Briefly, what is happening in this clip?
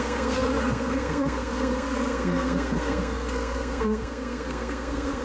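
Honeybees buzzing steadily around an open hive.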